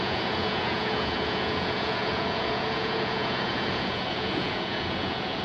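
Ikarus 260 city bus under way, heard inside the passenger cabin: its diesel engine runs steadily under the noise of tyres and cabin rattle, with a thin high whine.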